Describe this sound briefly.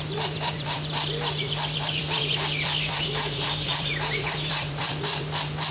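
Green woodpecker nestlings begging from the nest hole.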